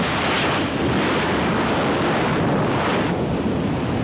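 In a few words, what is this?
wind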